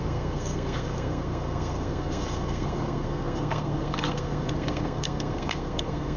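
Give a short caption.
Camping gear being handled at a small folding table.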